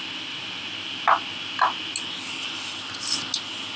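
A few faint, separate clicks of computer keys and a mouse as text is deleted in an editor, about five in all at uneven spacing.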